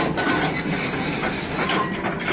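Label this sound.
hydraulic breaker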